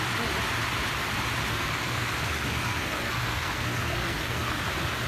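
Water from a small rock waterfall splashing steadily into a stream.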